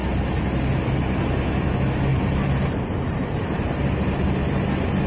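Diesel bus engine running at cruising speed, heard from inside the driver's cabin: a steady low drone under continuous road and wind noise.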